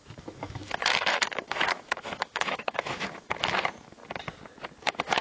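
Handling noise on the camera and its microphone as it is unscrewed from its tripod: irregular scraping, rubbing and clicking, starting about half a second in and louder from about a second in.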